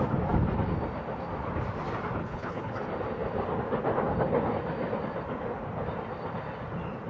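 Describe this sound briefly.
Steam locomotive working hard as it hauls a train of coaches.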